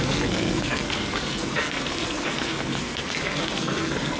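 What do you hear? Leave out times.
Steady heavy rain with many small drop clicks, and two low rolls of distant thunder.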